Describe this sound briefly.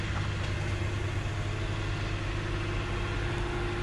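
Tow truck's engine running steadily to drive the winch as its cable is tightened, a low, even drone.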